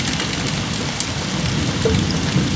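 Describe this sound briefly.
Steady rain during a thunderstorm, an even hiss.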